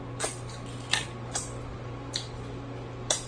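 Wet mouth smacks of a person licking and sucking food off their fingers: about six short, sharp smacks spread over the few seconds.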